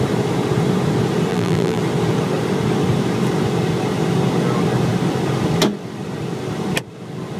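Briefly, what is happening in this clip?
Military patrol vehicle driving, its engine and road noise running steadily.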